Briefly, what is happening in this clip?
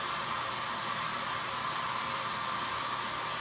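Speed Queen top-loading washing machine filling: a steady rush of water pouring into the tub.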